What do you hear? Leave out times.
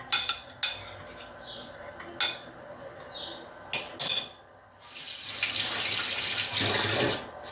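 Metal spoon clinking and tapping against a glass baking dish in a scattered run of sharp clicks while a mashed-potato mixture is spread and smoothed.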